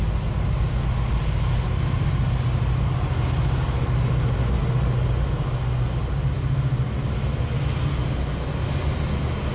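C class diesel-electric locomotives hauling a coal train, their diesel engines running with a steady low throbbing drone as the train approaches.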